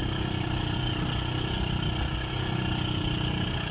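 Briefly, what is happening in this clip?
Outrigger fishing boat's Honda engine running steadily at speed, with water rushing and spraying past the hull.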